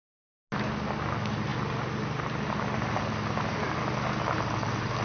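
A steady engine drone with an even low hum, starting after a moment of silence and ending with a sharp click near the end.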